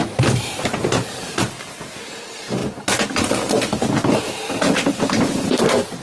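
Irregular knocks and clunks, a dozen or so short sharp strokes, in a small boat cabin.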